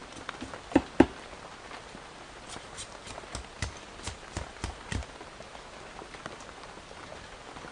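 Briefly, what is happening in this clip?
A blade knocking against a bamboo stick as it is cut and shaped.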